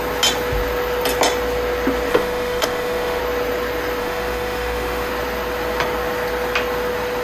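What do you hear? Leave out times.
Portable induction cooktop running with a steady hum, under a pot of sauce simmering and bubbling.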